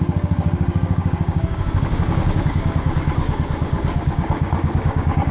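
Motorcycle engine idling with a quick, even exhaust beat.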